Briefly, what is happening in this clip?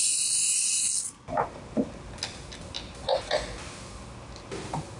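Protective plastic film being peeled off a monitor stand's base.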